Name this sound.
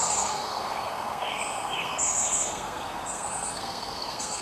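birds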